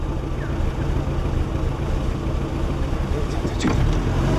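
Safari jeep's engine idling steadily, growing louder about four seconds in, with a sharp click just before that.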